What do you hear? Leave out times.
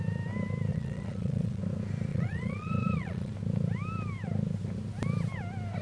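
Mother cat purring steadily while her newborn kittens nurse.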